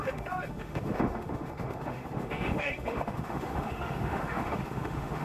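Intermittent voice over a steady low rumble of wind and water against a small boat, with short knocks and rustles as wet crab netting is hauled aboard by hand.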